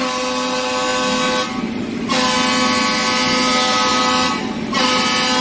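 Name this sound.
air horn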